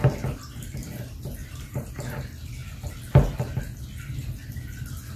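Small plastic clicks and taps from a fist hand being fitted onto a 1:12 scale action figure, with one sharp knock about three seconds in. A steady low hum with faint trickling water from an aquarium runs beneath.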